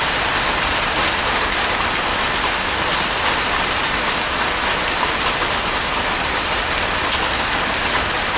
Sound effects > Other
It's raining softly outside and the drops hit the window lightly.
raining, raindrop, raindrops